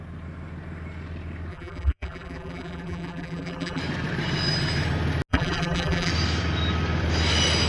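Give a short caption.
KiwiRail diesel-hauled train approaching and passing close by.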